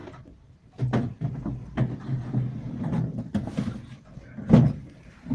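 Irregular wooden knocks and scrapes as the heavy hood of a longcase clock is handled and slid back onto its case, with the loudest knock about four and a half seconds in.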